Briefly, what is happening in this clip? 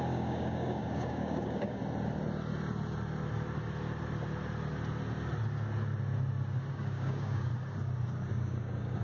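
Engine of an off-road side-by-side utility vehicle running while driving along a dirt trail, heard from on board, its note shifting a few times with the throttle.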